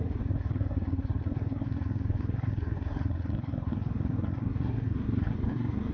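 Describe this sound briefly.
An engine runs steadily with a fine, even pulse.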